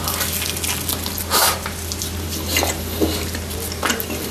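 Close-miked chewing of a thin-crust dessert pizza topped with Nutella, strawberries and marshmallow: soft, wet mouth sounds and small clicks, with one louder smack about one and a half seconds in.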